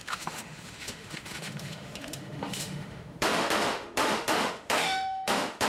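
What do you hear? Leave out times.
Handgun fired in rapid strings of several shots.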